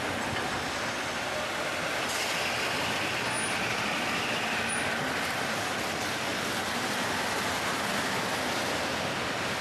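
Sapporo 3300-series tram pulling away from a stop, with road traffic on slushy streets running beside it. The noise is steady, and a brighter hiss sets in about two seconds in.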